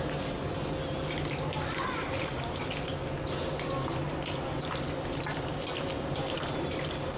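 Hand squishing and turning chicken pieces in a thick yogurt tandoori marinade in a steel bowl: faint wet squelches and small clicks over a steady low hum.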